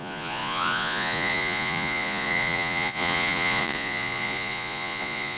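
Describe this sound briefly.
Small radio-controlled helicopter's motor and rotor spooling up for takeoff.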